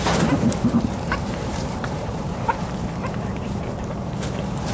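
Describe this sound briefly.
Newborn goat kids making short, high, repeated little bleats, with rustling in straw now and then.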